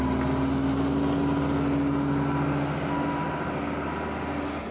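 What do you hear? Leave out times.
John Deere TC62H wheel loader with a front snow plow blade working: its engine revs up and drops back several times.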